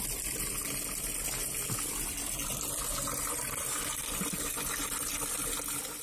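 A stream of filtered rainwater pouring out of a filter outlet into an open plastic cistern, splashing steadily and growing louder, then fading out near the end.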